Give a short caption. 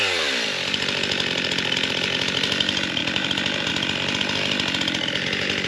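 Two-stroke chainsaw cutting into the trunk of a standing tree, mostly running steadily under load.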